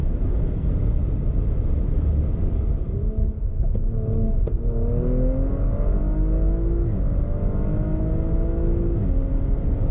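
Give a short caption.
Inside the cabin of an MTM-tuned Audi RS5 with a 2.9-litre twin-turbo V6, running flat out above 300 km/h: a steady, dense roar of wind, tyres and engine.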